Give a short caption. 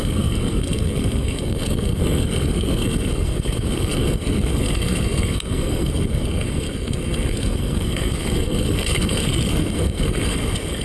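Mountain bike rolling fast down a sandy dirt singletrack, heard from a camera on the moving bike: a steady low rumble of tyres on the trail and wind on the microphone.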